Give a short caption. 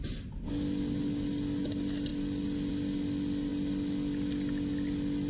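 Low rumble with a few handling knocks.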